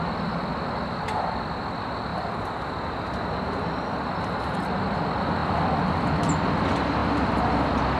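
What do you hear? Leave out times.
Steady rush of distant road traffic, swelling and easing slowly, under a steady high-pitched drone.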